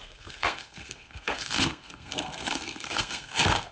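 Plastic blister packaging and cardboard backing of a trading-card tripack being torn open and crinkled by hand: a series of sharp crackles and rips, the loudest about three and a half seconds in.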